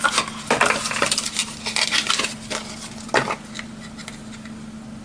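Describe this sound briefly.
Hands unpacking and opening a blush palette.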